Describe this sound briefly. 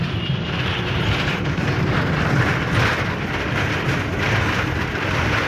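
Inside a moving city bus with its windows open: steady engine and road noise with wind rushing in through the windows.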